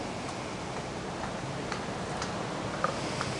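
Hot steel branding iron held pressed into a scrap of wood for a test burn: a steady faint hiss with a few small sharp crackling ticks as the wood scorches.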